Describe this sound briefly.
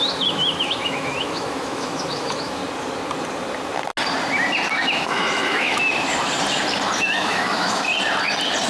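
Small songbirds singing in woodland over a faint steady hiss.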